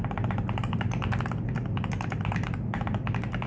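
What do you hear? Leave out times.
Continuous fast typing on a modded Jargo TKL mechanical keyboard with hand-lubed Outemu Milk Peach switches, double-shot PBT keycaps, lubed stabilizers and foam and tape mods: a dense, steady stream of keystrokes, with a couple of brief pauses.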